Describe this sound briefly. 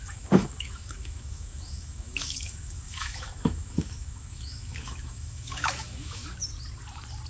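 A wooden paddle dipping and pulling through still canal water from a small wooden boat: irregular light splashes, drips and trickles, with scattered sharp taps.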